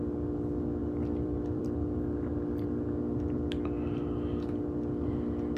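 Steady low electrical hum with a few faint, scattered clicks.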